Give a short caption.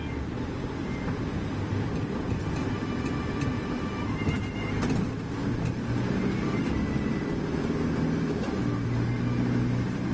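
Car interior noise while driving.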